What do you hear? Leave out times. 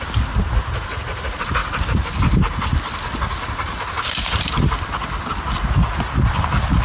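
A Kars shepherd dog panting with its head in a hollow tree trunk, with irregular low scuffs and a few sharp cracks of dry twigs in the brush around it.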